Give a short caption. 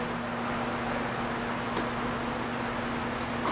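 Tennis ball being struck by rackets and bouncing on an indoor hard court during a rally: a few sharp pops.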